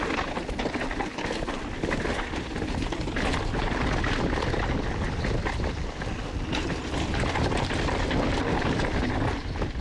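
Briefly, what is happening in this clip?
Mountain bike descending a rough dirt and gravel trail at speed: a constant rumble of wind buffeting the action-camera microphone over the crunch of tyres on gravel, with frequent rattles and knocks from the bike over the bumps.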